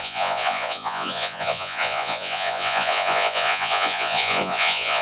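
Wire whisk beating powdered sugar and oil in a glass bowl: quick, continuous clicking and scraping of the wires against the glass.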